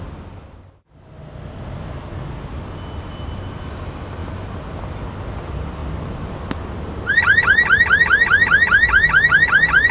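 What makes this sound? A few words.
car alarm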